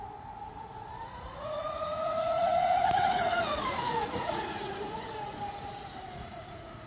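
MHZ Mystic 114 battery-powered RC speedboat passing at speed: a high motor whine that climbs in pitch and loudness, peaks about two and a half seconds in, then drops in pitch and fades as the boat moves away.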